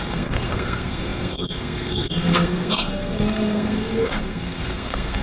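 Scattered sharp clicks of a computer keyboard and mouse, about eight in all, some in quick pairs, over a faint steady hum.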